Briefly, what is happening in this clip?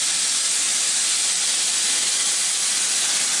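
Torch of a CNC pipe cutting machine cutting through a large-diameter steel pipe: a steady, loud hiss.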